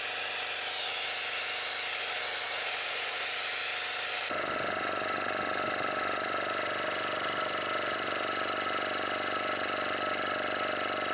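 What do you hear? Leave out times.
A Soviet diaphragm air compressor running.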